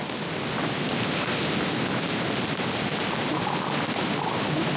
Redwood Forest After Rain, Humboldt County, California